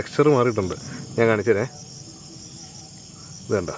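Night insects trilling steadily at a high, even pitch, under a few short bursts of a man's voice.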